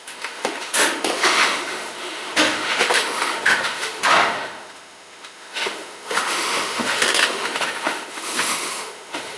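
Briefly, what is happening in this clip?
Footsteps crunching and scuffing on a gritty concrete floor and stairs in a concrete bunker passage, an uneven run of crunches, knocks and scrapes.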